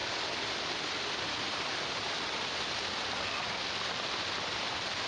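Rain-swollen mountain creek rushing in flood, a loud, steady hiss of flowing water.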